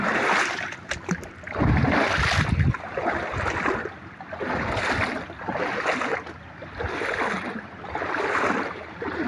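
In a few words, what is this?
wading footsteps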